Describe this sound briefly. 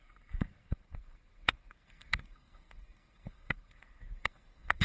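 Dog sled sliding over snow: a faint hiss from the runners.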